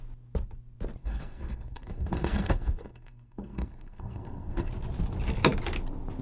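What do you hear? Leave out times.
Handling noise: a series of knocks, clicks and rustles as objects are packed into a cardboard box.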